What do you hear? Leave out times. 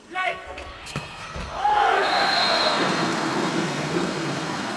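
A volleyball struck a few times in a rally, sharp separate smacks from the serve onward.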